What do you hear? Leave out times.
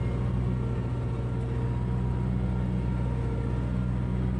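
Kubota M7060 tractor's four-cylinder turbo diesel engine running steadily at about 2000 rpm while working a field, heard from inside the cab.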